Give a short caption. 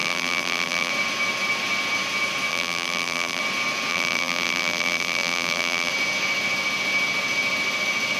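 Ammonia refrigeration compressor running steadily: a constant mechanical drone with a steady high whine over it.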